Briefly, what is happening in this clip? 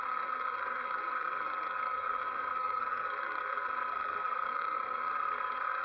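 XK X380 quadcopter's motors and propellers hovering, a steady high whine.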